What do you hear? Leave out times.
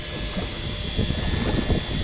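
Choppy sea water sloshing and splashing against a small boat's stern and added transom well, in uneven swells, with wind on the microphone and a faint steady hum of the boat's Suzuki outboard engine. The water washes in at the low transom because the outboard sits too low and close to it.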